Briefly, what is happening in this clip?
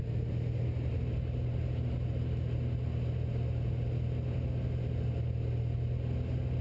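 Rotax 912 flat-four aircraft engine, fed by an AeroInjector, running steadily in flight together with its propeller, heard from inside the cockpit.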